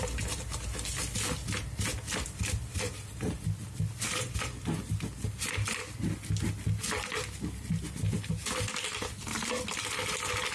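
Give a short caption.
Plastic canister of dry cleaning powder squeezed and shaken over wet sponges in a stainless steel sink. Quick runs of taps and puffs come as the powder pours out and patters onto the sponges.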